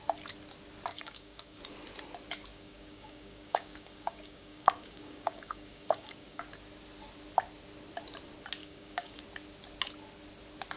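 Scattered, irregular sharp clicks and taps close to the microphone, a few of them much louder than the rest, over a faint steady hum.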